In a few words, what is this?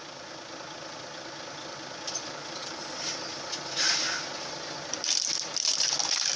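truck crushing laptops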